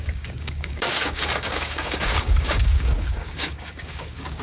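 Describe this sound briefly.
Plastic stretch film rustling and crinkling.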